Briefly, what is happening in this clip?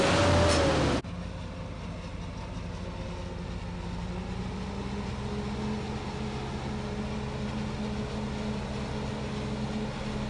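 Diesel tractor engines and a tractor-drawn two-row corn silage harvester running steadily while chopping maize.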